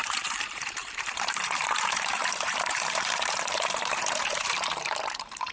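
Water being poured into a container, filling it with a steady splashing gush that tails off about five seconds in.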